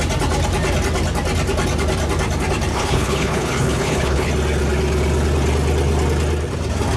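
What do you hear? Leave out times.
Monster truck engine running steadily at low speed, a continuous low drone, with people shouting and whooping at it several times as it passes.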